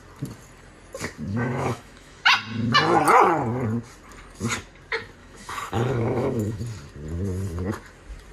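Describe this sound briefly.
A standard poodle and a Moyen poodle puppy play-fighting, growling in repeated short bouts, with a couple of sharp yaps.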